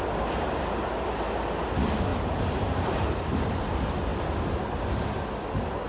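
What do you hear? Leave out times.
Inside a New York City subway car on a D express train running at speed through the tunnel: the steady noise of wheels on rails and the car in motion.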